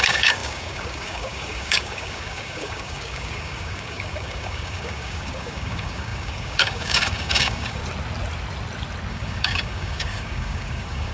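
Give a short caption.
Stones clacking and gravel crunching underfoot on a rocky creek bed, in a few short bursts of sharp clicks.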